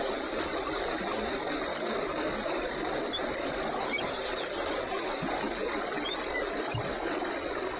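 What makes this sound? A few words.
insect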